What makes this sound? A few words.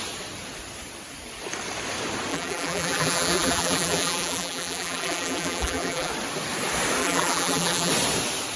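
ocean waves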